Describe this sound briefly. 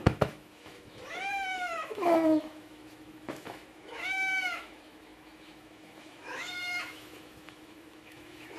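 Domestic black-and-white cat meowing repeatedly to greet its owner.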